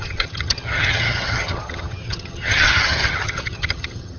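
Fishing rod and reel being handled as a jig is worked: a run of light clicks and ticks with two soft scraping whirs, about a second in and again near three seconds in.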